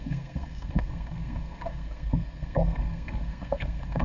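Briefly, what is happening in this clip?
Sea water sloshing and slapping against a Hobie Adventure Island kayak's hull and outrigger floats as it rocks on the swell, over a steady low rumble, with irregular knocks on the boat.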